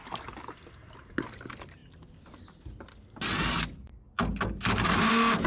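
Cordless drill running in two bursts, a short one about three seconds in and a longer steady whine of about a second and a half near the end. It is being used to take apart the built-in bench seat of an aluminum boat.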